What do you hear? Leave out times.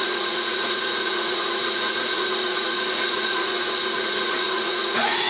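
Electric kitchen mixer running steadily, mixing a meatloaf mixture of ground beef, bread and seasonings.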